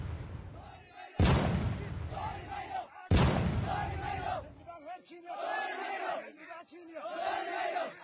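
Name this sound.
crowd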